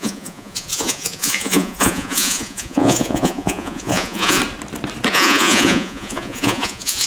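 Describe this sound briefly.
A cardboard gaming-headset box being worked open by hand: irregular rustling and scraping of card with small clicks and knocks as the flaps are pried and pulled apart.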